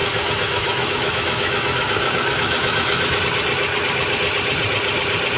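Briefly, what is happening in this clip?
Hyundai Santro Xing petrol engine, fitted with an aftermarket CNG sequential injection kit, idling steadily, heard close under the open bonnet.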